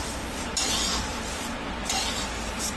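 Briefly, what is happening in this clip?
Metal spatula stirring whole spices dry-roasting in a metal kadhai.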